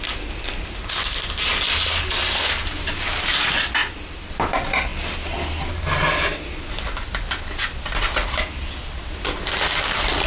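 Plastic zip-lock packets and tissue paper crinkling and rustling in intermittent bursts as items are handled and lifted out of a cardboard box, with a couple of light taps about four and a half seconds in.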